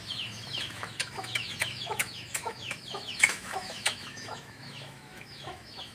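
Chickens peeping and clucking: a steady run of many short, high, falling peeps, with a few soft clicks among them.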